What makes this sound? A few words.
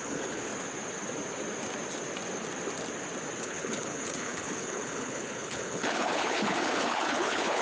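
stream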